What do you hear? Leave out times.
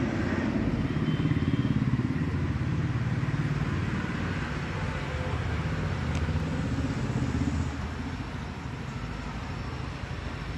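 Motor vehicle engine noise, swelling and easing slowly.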